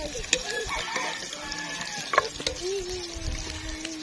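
A rooster crowing, ending on one long held note, while a metal ladle clinks a few times against a cooking pot as it is stirred.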